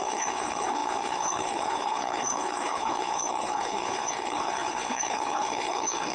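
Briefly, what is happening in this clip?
Small electric motor of an HO-scale model accessory humming steadily.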